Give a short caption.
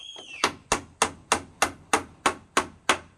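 Hand hammering on wood.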